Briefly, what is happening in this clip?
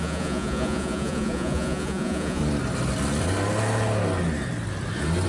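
Nissan Silvia S15 drift car's engine running at a steady idle while stationary.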